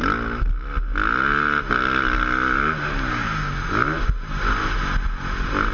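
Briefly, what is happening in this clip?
2013 KTM 450 SX-F single-cylinder four-stroke motocross engine at race pace, its pitch climbing and dropping again and again as the throttle is worked through the gears. Short knocks and rattles come through over the rough track.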